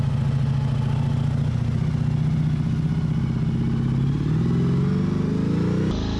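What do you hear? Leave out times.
Honda VF1000 V4 motorcycle engine driving a homemade dune buggy. The engine pitch climbs and drops again and again as the throttle is worked.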